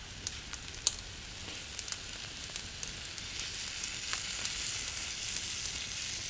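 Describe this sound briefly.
Cherry tomatoes sizzling in a small camping pot over a wood campfire, with the burning wood crackling and popping, over a low rumble.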